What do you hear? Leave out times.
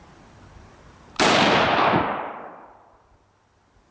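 A single loud shot from a Budapest M.95 straight-pull rifle in 8mm.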